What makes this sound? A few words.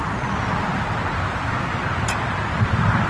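ambient noise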